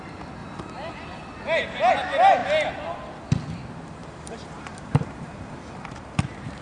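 Players shouting short calls to each other about one and a half seconds in, the loudest sound. Then come several sharp thuds of a football being kicked.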